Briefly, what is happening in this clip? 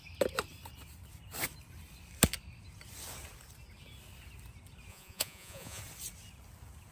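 A string of separate sharp clicks and snaps.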